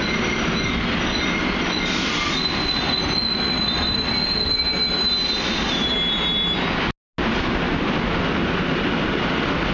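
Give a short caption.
NJ Transit passenger trains rolling past close by.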